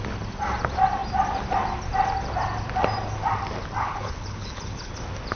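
A dog barking faintly in a quick run of about nine barks, with small birds chirping high in the background.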